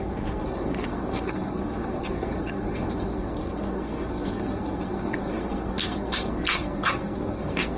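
Chewing a mouthful of chicken biryani rice, with soft wet mouth clicks throughout and a quick run of four louder smacks a little past the middle, over a steady low hum.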